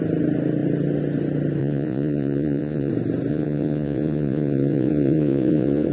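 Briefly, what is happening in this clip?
An engine running steadily.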